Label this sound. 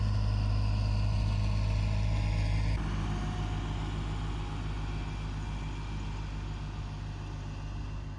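tractor engine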